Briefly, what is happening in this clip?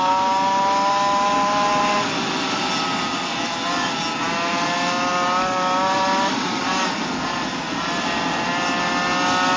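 A modified Goped CY47 two-stroke engine with a Know Fear tuned expansion pipe, running at high revs under way. Its pitch climbs steadily as it pulls.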